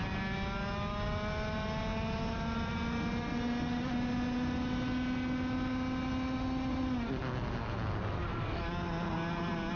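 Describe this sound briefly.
Onboard sound of a 100cc two-stroke kart engine at racing speed.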